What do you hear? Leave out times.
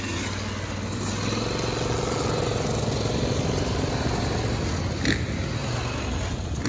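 Dirt bike engine running steadily, with a few brief sharp knocks or clicks over it.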